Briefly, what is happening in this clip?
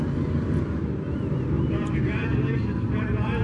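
Sport modified race cars running laps on a dirt oval, their engines a steady drone, with people's voices over it at times.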